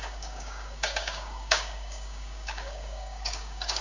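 A few scattered keystrokes on a computer keyboard, short clicks with the loudest about one and a half seconds in, over a faint steady hum.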